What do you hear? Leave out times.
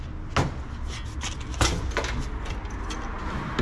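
Scattered clicks, knocks and light rattles of plastic parts being handled and fitted, as an evaporator is set into a car's heater and air-conditioning housing, over a steady hiss.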